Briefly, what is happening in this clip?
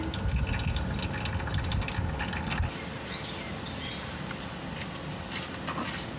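A steady chorus of night insects such as crickets, with small scattered chirps.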